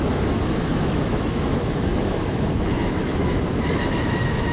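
Mumbai suburban local train running, heard from on board: a steady, loud rumble of wheels on the track. A faint high squeal comes in about three to four seconds in.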